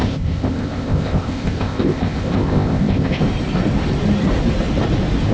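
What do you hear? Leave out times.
A moving passenger train running on the rails, heard from an open carriage window, with heavy wind buffeting the microphone.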